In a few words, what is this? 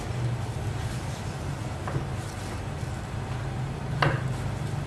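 knife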